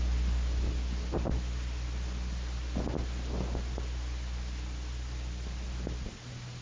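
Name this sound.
electrical hum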